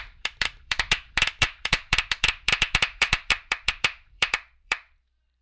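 Applause from a small group: sharp, separate hand claps at an uneven pace, stopping about four and a half seconds in.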